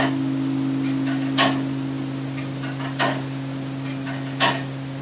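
1895 Gillett & Johnston turret clock movement ticking, one sharp escapement tick about every one and a half seconds. A low hum fades slowly underneath: the tenor bell dying away after striking the hour.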